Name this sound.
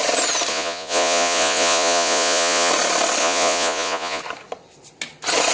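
jigsaw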